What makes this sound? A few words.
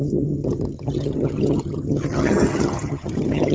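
wind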